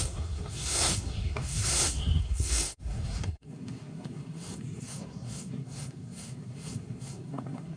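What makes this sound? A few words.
hand pump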